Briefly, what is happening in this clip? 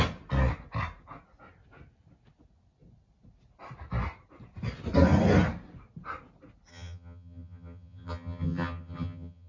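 Alaskan Malamutes, an adult and a puppy, play-fighting: a string of short, irregular bursts of dog vocalising and breathing with scuffling.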